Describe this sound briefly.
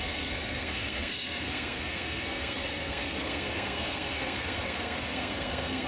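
An LDH125 diesel-hydraulic shunting locomotive runs with a steady drone while moving a rake of double-deck coaches.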